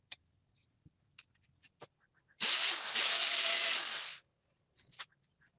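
Corded electric drill boring into a plastered wall: a short burst about two and a half seconds in, then a longer run of about a second that trails off. Scattered small clicks and taps come before and after.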